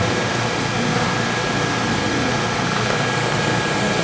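Steady, even background noise with a faint thin tone running above it.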